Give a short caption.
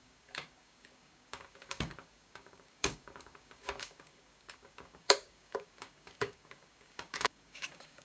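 A blunt metal pry tool prising at the plastic coarse filter of a Dyson DC62 (V6) cyclone assembly: irregular sharp clicks and ticks of metal on plastic, with stretches of scraping as the tool is worked along the seam.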